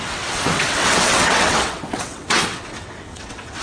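Rustling and a few light knocks of hands and camera handling close to the microphone, with a sharp knock about two and a half seconds in.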